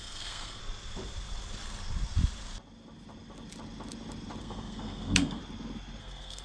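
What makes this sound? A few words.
grinding wheel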